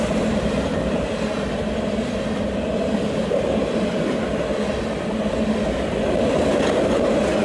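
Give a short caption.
Freight train of covered hopper cars rolling past at close range: a steady rumble with wheel clatter from the cars' trucks passing over the rail.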